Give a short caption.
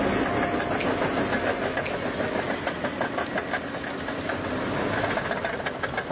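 Caterpillar D7R crawler bulldozer working soil.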